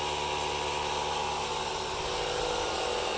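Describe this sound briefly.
Several cordless tire inflators running together, a steady buzzing drone of small motors and piston pumps working against rising tire pressure.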